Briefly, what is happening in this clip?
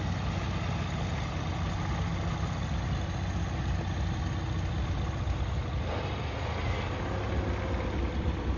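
Massey-Harris Pony tractor's small four-cylinder Continental engine running steadily at low speed as the tractor drives along.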